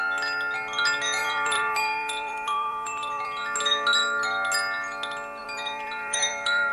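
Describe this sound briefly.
Metal chimes struck over and over, many ringing tones overlapping and hanging on.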